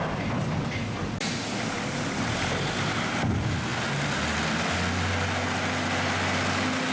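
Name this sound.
tractor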